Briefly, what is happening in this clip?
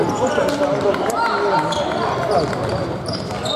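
Basketball game in play in a large sports hall: the ball bouncing on the wooden court, with sharp knocks scattered through, under indistinct voices of players and coaches calling out.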